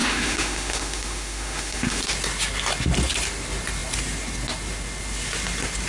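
Light rustling and small taps from hands handling thread organizer cards strung with embroidery floss: a short rustle at the start, then scattered soft clicks, with a dull thump about halfway through as a card is set down.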